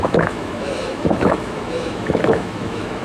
Sound effects > Human sounds and actions
Gulping a Glass of Water
Stereo recording close of a man chugging a full glass of water.